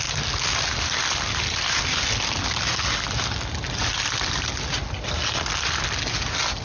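Footsteps crunching through dry fallen leaves, an irregular crunch every half second or so, fading near the end.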